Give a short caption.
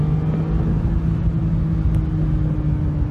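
Car engine and road noise heard from inside the cabin while driving at speed.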